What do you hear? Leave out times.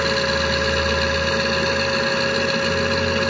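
The traction-motor blower (ventilator) sound of an ESU LokSound XL V4.1 decoder, played through the loudspeaker of an LGB model of the Rhaetian Railway Ge 6/6 I Krokodil standing still: a steady whir with a constant whine.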